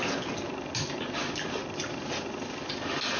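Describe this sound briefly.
Chopsticks clicking lightly against a ceramic bowl, a few scattered taps, with small eating noises in between.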